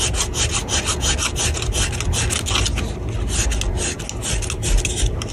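Small embossing stylus pressed hard and pulled down across paper petals again and again: faint, quick scratchy rubbing strokes, with one slightly louder stroke near the end.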